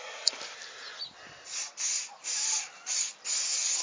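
Aerosol spray-paint can hissing in about five short bursts, starting about one and a half seconds in, the last burst longest, as paint is sprayed in spots onto a wooden box.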